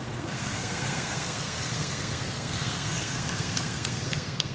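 Steady city road traffic: many motorbikes and cars passing, a constant hum of engines and tyres.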